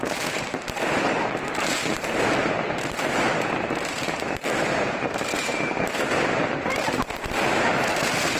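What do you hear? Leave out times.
Fireworks and firecrackers going off across a city in a dense, unbroken barrage of bangs and crackling, many overlapping near and far.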